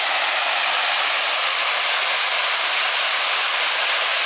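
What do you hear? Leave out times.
Small waterfall spilling over a rock ledge into a pool: a loud, steady rushing hiss with little low end.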